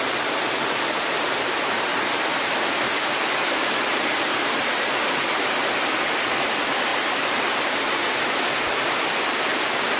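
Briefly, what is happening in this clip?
Water cascading down a stepped stone dam spillway into a pool, making a constant, even rush.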